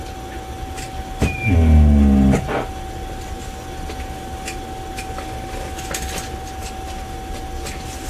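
Amateur radio receiver on a quiet two-metre AM frequency, giving a steady whistle over hiss. About one and a half seconds in, a click opens a low buzzing hum lasting about a second, which another click cuts off.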